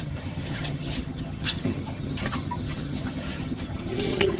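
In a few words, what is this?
dove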